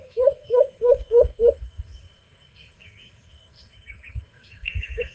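A bird's low hooting call: a run of short, evenly spaced hoots, about three a second, that stops about one and a half seconds in and starts again near the end. Higher, thinner bird chirps come in between.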